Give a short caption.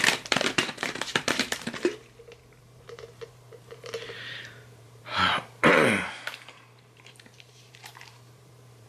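A disposable plastic water bottle crinkling and crackling in the hand.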